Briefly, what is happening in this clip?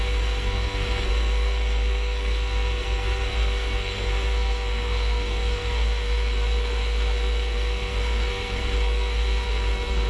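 Rans S-14 light aircraft's engine and propeller running steadily in cruise flight: an even drone with several held tones that do not change, over heavy wind rumble on the microphone.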